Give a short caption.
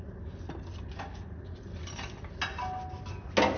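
Scattered metal clinks and clanks of tools and parts being handled.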